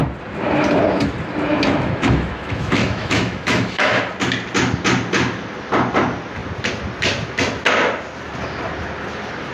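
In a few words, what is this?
hammer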